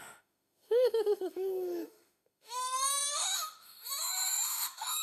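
Toddler crying: a short wavering cry about half a second in, then long, loud wailing cries from about two and a half seconds in.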